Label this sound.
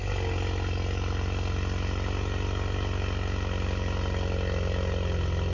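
car engine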